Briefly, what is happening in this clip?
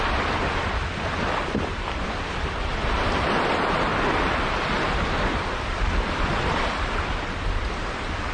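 Sea water washing and surging, swelling and fading several times, over a steady low rumble of wind buffeting the microphone.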